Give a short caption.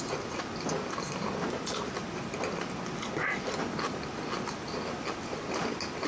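Close-up eating sounds: a person chewing and biting into a breaded fish fillet and barbecued pork, with wet mouth clicks and crunches of the breading.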